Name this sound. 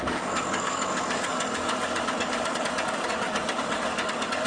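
scooter engine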